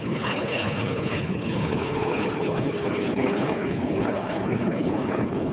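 Gulfstream IV business jet's twin Rolls-Royce Tay turbofans at takeoff power as it climbs away: a steady loud jet noise with whining tones that slowly fall in pitch.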